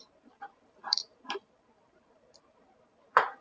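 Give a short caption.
Light clicks and taps of small glass salt and pepper shakers with steel caps being opened and handled.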